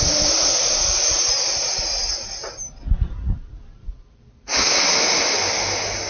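A woman breathing forcefully through one nostril at a time in alternate-nostril breathing. One long breathy hiss of about three seconds slowly fades out. After a short pause with a few soft thumps, a second long breath through the other nostril begins near the end.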